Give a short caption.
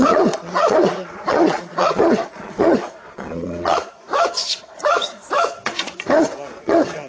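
Romanian Raven Shepherd Dogs (ciobănesc corb), large black dogs, barking over and over.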